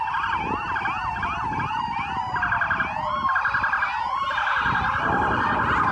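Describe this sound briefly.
Several police car sirens going at once as cruisers drive past, fast yelping sweeps overlapping with slower wails.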